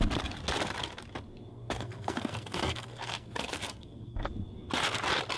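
Cardboard boxes of frozen food rustling and knocking as they are handled at a supermarket freezer shelf, in several bursts of crackly noise over a faint steady hum.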